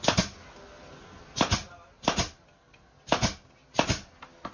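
A nail gun (brad nailer) firing six times, driving nails through a wooden drawer front into the drawer box: each shot a sharp double snap, spaced irregularly about a second apart.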